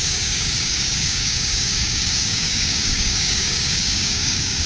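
Steady rushing of a waterfall and cascade, with an uneven low rumble underneath.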